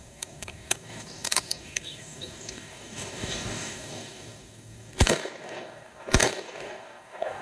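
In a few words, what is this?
revolver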